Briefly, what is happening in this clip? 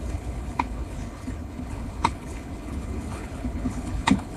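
Knife slicing small green figs on a round wooden chopping board.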